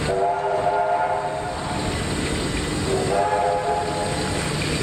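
K-class steam locomotive's whistle sounding two blasts of about a second and a half each, several notes at once, over the steady low rumble of passenger carriages rolling past.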